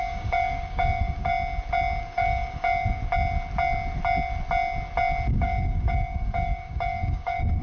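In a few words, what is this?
level crossing bell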